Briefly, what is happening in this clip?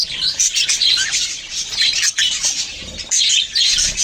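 Budgerigars chirping and chattering without pause in fast, high-pitched twitters.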